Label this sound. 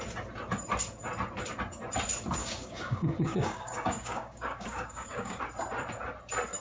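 dog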